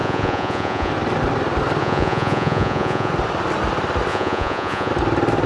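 Suzuki Raider R150 carburetted motorcycle engine running steadily at low revs in slow traffic.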